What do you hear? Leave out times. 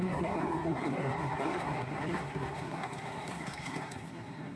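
SANY 225 hydraulic excavator's diesel engine running steadily under load while broken stone is scooped and tipped into a steel dump-truck body, with several long rattling crashes of rock and sharp knocks.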